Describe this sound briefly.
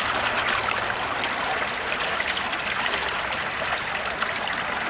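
Well water running steadily down a shallow, rocky creek bed over submerged plants.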